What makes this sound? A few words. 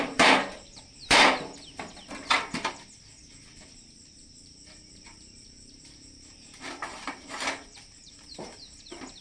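hammer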